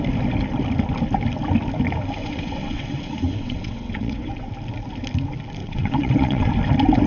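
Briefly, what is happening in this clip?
Scuba diver breathing through a regulator, heard underwater.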